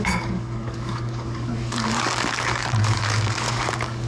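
Plastic zip-top bag full of costume jewelry being handled: crinkling plastic with many small metal clinks, thickest from about halfway through to near the end, after a single clink just after the start.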